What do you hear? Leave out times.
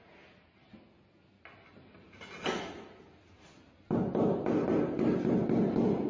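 Knocking: a few scattered single knocks.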